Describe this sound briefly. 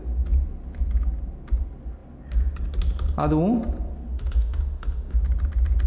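Typing on a computer keyboard: irregular key clicks.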